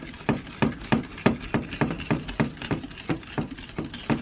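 Wire whisk beating a runny mixture of chocolate, sugar and milk in a ceramic bowl, its wires clicking against the bowl's side about four to five times a second.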